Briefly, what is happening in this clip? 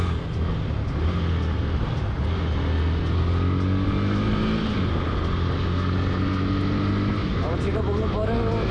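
Motorcycle engine running under the rider in traffic, its pitch climbing and dropping in steps as it accelerates and shifts gears.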